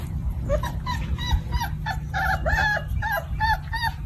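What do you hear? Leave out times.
Basset hound puppies whimpering and yipping in quick runs of short, high, falling cries, one after another. The runs come in several bouts.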